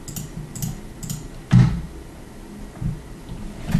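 A handful of faint, scattered computer mouse clicks, with one louder click about two seconds in.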